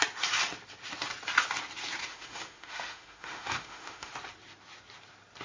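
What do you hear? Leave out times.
Clear plastic binder pockets and paper banknotes rustling and crinkling under the hands as notes are slipped in and the pockets are turned, in short irregular bursts.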